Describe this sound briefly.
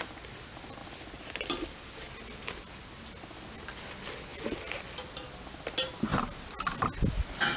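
A steady, high insect chorus, with scattered sharp snaps and rustles as chaya leaf stalks are cut with a knife and the leaves handled.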